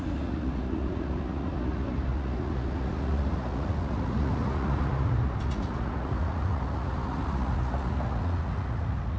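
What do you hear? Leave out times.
Steady rumble of city street traffic.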